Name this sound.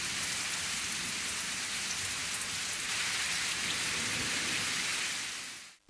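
thunderstorm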